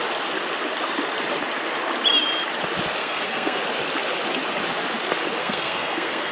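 Small shallow burn running over a stony bed: a steady rush of flowing water, with a few short high chirps about one to two seconds in.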